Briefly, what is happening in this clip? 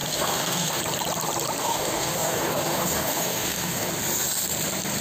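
Shallow river with a fairly strong current, rippling and trickling steadily over stones.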